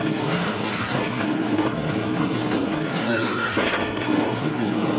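Diesel engines of hydraulic excavators running steadily as their arms break up a house wall, with repeated clatter and crashes of falling masonry and debris and one sharp bang about three and a half seconds in.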